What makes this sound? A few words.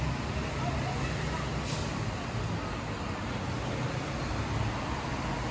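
traffic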